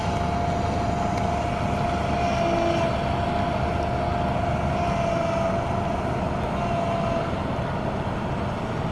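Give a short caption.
Heavy-haul semi tractor's diesel engine running steadily with a multi-axle trailer carrying a steel bridge span, a low engine sound with a steady high whine above it.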